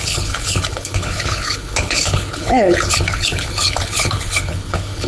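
A spoon stirring grape molasses and starch in a steel pot, with irregular clicks and scrapes of the spoon against the pot as the mixture is worked to thicken it.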